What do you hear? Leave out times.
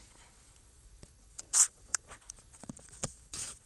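Rustling, scraping and clicking handling noises.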